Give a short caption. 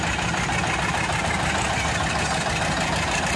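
Antique farm tractors running at low speed as they drive slowly past one after another, with the low rhythmic beat of John Deere two-cylinder engines.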